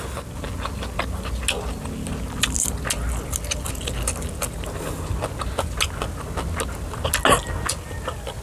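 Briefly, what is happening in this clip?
Close-miked eating: crunchy bites and chewing of fried fish, rice and raw radish with dried anchovies, with sharp crunches scattered throughout.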